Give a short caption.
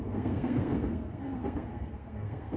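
Cabin noise inside a JR East E231 series electric commuter train under way: steady rumble of wheels on rail.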